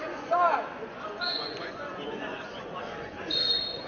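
Short shouts from coaches and spectators in a school gym, two in the first second. Then come two brief high squeaks, about one and a half seconds in and again near the end.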